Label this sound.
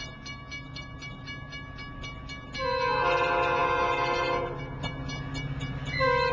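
train horn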